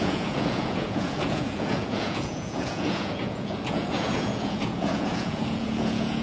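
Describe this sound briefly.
Passenger train running steadily over a rail bridge.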